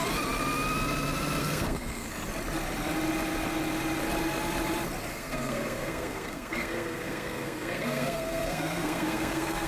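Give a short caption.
Traxxas E-Maxx electric RC monster truck running across grass: its motor and gears whine, the pitch rising and falling with the throttle.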